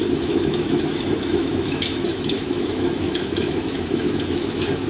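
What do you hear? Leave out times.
Steady low hum of room noise, with a few faint light clicks as a plastic action figure is handled and turned over in the hand.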